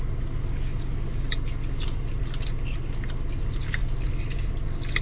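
Two people chewing bites of a soft frosted lemon cookie, with scattered small, wet mouth clicks. A steady low hum runs underneath.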